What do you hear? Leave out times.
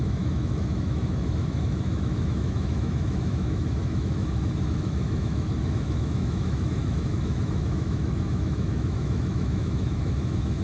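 Boeing B-17G Flying Fortress's Wright R-1820 Cyclone nine-cylinder radial engines idling on the ground with propellers turning: a loud, steady, deep rumble.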